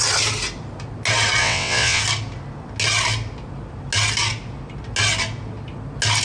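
A spoon stirring and scraping around a pot of hot palmyra fruit pulp with sugar, in regular strokes about once a second, to dissolve the sugar.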